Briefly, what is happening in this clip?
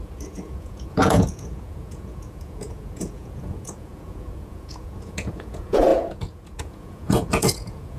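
Scattered clicks and light knocks from a small screwdriver and a plastic two-way light switch being handled on a tabletop while wires are fastened into the switch's screw terminals.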